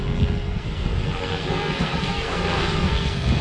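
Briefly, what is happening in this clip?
OMPHOBBY M4 Max electric RC helicopter in flight: rotor blade whir and motor whine that rise and fall in pitch as it manoeuvres.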